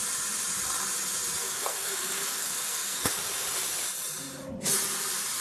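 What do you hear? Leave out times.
LXJ1325 laser cutting machine cutting a metal tube held in its rotary chuck, with a steady, loud hiss.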